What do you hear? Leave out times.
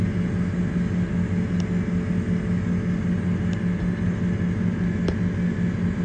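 John Deere tractor engine running steadily under load, a low even drone, as it pulls a disk chisel through corn stubble. There are a few faint ticks over it.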